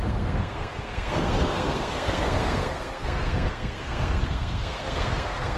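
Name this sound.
ocean waves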